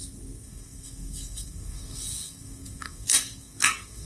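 A whiteboard marker writing on a whiteboard: faint, soft scratches of the tip on the board. Near the end come two sharp clicks about half a second apart.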